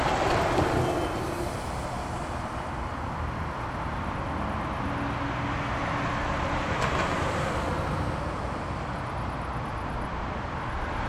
Berlin Wall of Sound, Dreilinden, Potsdamer Chaussee 120909